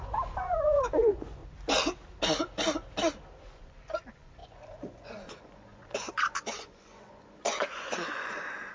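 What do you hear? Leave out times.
A person's vocal distress sounds.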